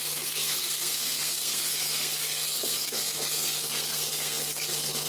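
Fresh curry leaves, garlic and crushed cumin and fennel sizzling in hot oil in a nonstick kadai, stirred with a wooden spatula. A steady low hum runs underneath the sizzle.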